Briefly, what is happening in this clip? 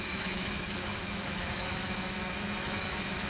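DJI Flamewheel F550 hexacopter's motors and propellers buzzing steadily, heard from a camera mounted on the aircraft.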